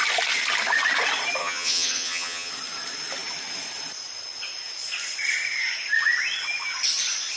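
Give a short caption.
Forest ambience: birds chirping with short rising calls over a steady high-pitched buzz.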